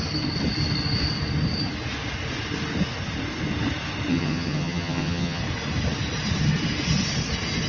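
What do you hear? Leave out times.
Intermodal freight train's flatcars carrying highway trailers rolling past: a steady low rumble of wheels on rail.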